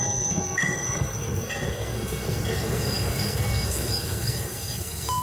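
MARC bilevel passenger coaches rolling past close by: a steady low rumble of wheels on rail, with thin high-pitched wheel squeals that come and go over it.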